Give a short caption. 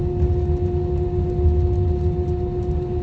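Jet airliner cabin noise while the plane rolls slowly along the runway after landing: a steady low rumble with a steady engine hum over it.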